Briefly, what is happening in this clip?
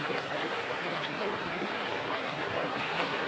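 Shallow, fast-flowing rocky river rushing steadily over and between boulders.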